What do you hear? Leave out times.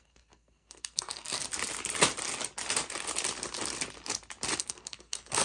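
Clear plastic bags holding plastic model-kit runners crinkling as they are handled and lifted out of the box, in irregular stretches with short pauses between.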